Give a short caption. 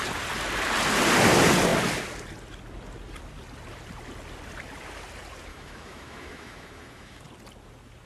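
Surf: waves breaking and washing up a shore in slow swells.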